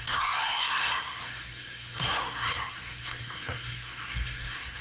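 Metal spoon stirring coconut cream into a pot of boiling water: a short rush of stirring noise near the start, then a few light knocks of the spoon against the metal pot.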